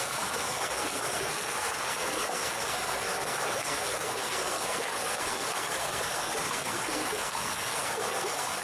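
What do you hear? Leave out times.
Shallow forest stream running over its bed: a steady, even rush of water, with a thin steady high tone behind it.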